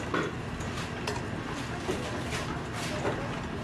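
Wire whisk and metal ladle clinking against a stainless steel mixing bowl while hot milk is whisked into the egg yolk mixture for pastry cream: one sharp clink about a third of a second in, then a few lighter ones, over a steady low background rumble.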